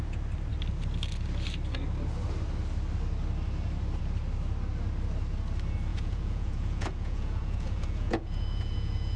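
Car engine idling, heard from inside the cabin as a steady low rumble, with two sharp clicks near the end.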